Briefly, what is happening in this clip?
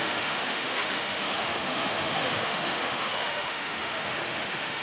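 Small sea waves breaking and washing up a sand-and-pebble beach.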